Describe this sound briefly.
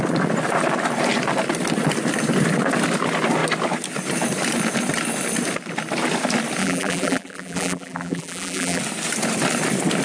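Mountain bike descending a rocky dirt singletrack: tyres crunching over gravel and loose rocks, with a dense, continuous rattle of knocks and clicks from the bike.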